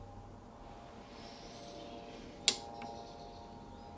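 Steady hum of a tool and cutter grinder in a workshop, with a single sharp metallic click about two-thirds of the way through as the milling cutter is handled at the tooth rest.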